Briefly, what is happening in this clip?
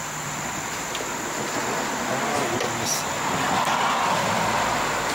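A few sharp clicks of tools and metal parts being handled on a lawn mower wheel hub.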